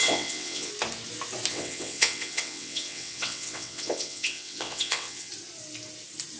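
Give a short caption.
Fried potato cubes being lifted out of hot oil in a steel kadai with a metal spoon: oil sizzling, with repeated clinks and scrapes of the spoon against the kadai and the steel plate.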